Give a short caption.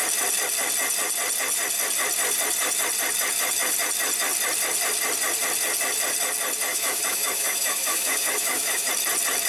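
Chinese mini lathe turning a slitting saw in its chuck, sawing a slot into a bar clamped in the tool holder: a steady metal-cutting noise with many ringing tones and a fast, even chatter from the saw teeth.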